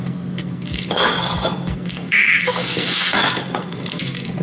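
Glass canisters and their lids clinking, knocking and scraping as they are handled on a stone countertop. The loudest part is a rough scraping, rattling stretch about two seconds in that lasts about a second.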